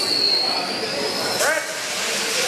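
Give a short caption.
Electric 1/10-scale RC oval trucks with 21.5-turn brushless motors racing past on carpet. Their high motor whine dips and rises as they pass close.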